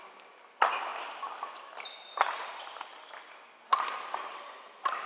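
Badminton rackets striking the shuttlecock in a doubles rally: four sharp hits about a second and a half apart, each echoing in a large hall, with high shoe squeaks on the court floor between them.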